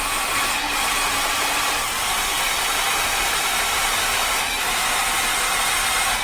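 Electric motors of a LEGO Technic Control+ Liebherr R9800 excavator model running together to drive the boom and bucket, a steady whir of small geared motors and actuators with slight shifts in pitch along the way, stopping just before the end.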